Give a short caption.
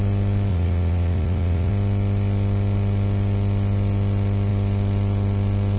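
Steady low electrical mains hum with faint hiss, and no other sound.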